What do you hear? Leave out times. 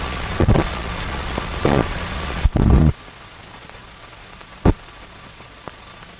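Old film soundtrack running through its leader: steady hiss and low hum with several loud pops and thumps.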